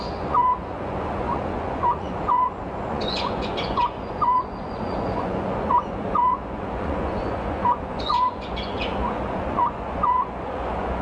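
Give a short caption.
Oriental scops owl calling: short, low whistled notes in phrases of two or three, repeated steadily over and over. Higher chirps of other small birds come in now and then.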